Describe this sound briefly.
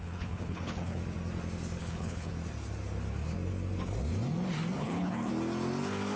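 Chevrolet Corvette Z06's 7.0-litre V8 idling steadily.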